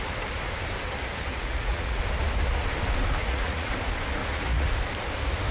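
Heavy rain falling steadily, with a low rumble underneath.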